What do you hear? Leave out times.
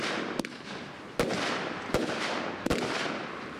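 Wolff Vuurwerk 'Hurricane' firework cake firing shot after shot.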